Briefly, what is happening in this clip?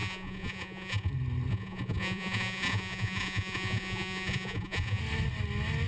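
Folkrace car's engine heard from inside the cabin, revving up and falling back again and again as it is driven hard over a dirt track, over a heavy, steady low rumble.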